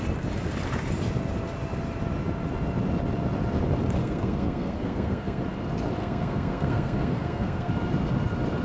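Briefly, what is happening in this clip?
Wind rumbling on the microphone and road noise during a ride in an open rickshaw, with a faint steady whine underneath.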